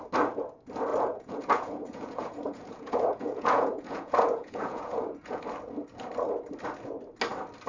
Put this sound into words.
Sound effects > Objects / House appliances
A large plastic sheet warble.